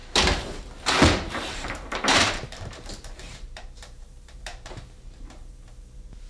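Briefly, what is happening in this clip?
Door being opened and closed as someone comes in and moves about.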